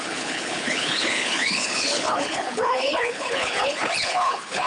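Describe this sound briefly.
Radio-controlled monster trucks' motors whining, repeatedly rising and falling in pitch as they rev through mud, over a steady hiss of rain.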